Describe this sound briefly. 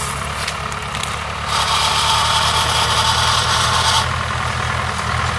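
Small farm tractor's engine running steadily under load as it pulls a cultivator through the soil between cane rows, growing louder as it comes closer. Several short bursts of hiss rise over the engine.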